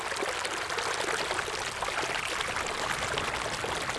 建農里, Taitung City - waves and Brook
At the seaside, Sound of the waves, Brook, Very hot weather
Zoom H6 XY